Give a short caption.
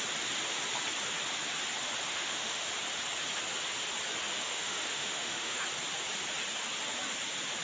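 Waterfall.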